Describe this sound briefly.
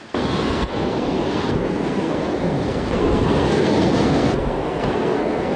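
Ocean surf washing through foamy shallows, with wind blowing on the microphone.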